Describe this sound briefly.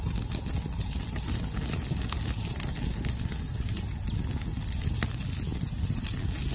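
Wood campfire crackling, with scattered sharp pops over a steady low rumble.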